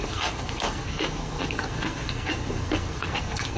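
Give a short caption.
Close-miked chewing and wet mouth sounds of someone eating a seafood boil with rice.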